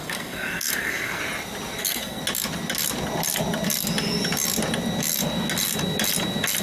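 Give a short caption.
Hand socket ratchet clicking in short irregular runs as the headlight-block bolt is snugged up, not fully tightened, so the headlight can still be moved.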